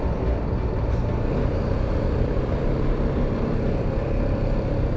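A motor vehicle engine running steadily under heavy road and wind noise.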